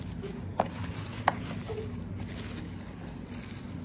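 Two brief sharp clicks, the second a little louder and about a second after the first, over a low steady hum, while finished kibbeh are handled.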